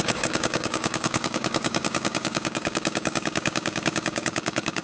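Shocker RSX paintball marker firing a fast, even string of shots, roughly a dozen a second, each a sharp pop of released air.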